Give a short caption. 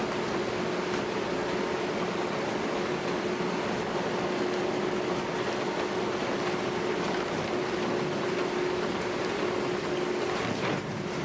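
Steady drone of the Green Island Star 3 ferry under way, heard inside its passenger cabin: engine and hull noise with a constant hum.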